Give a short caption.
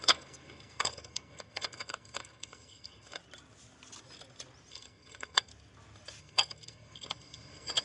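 Sharp metallic clicks and clinks of a water pump pulley being fitted by hand onto its mounting nuts.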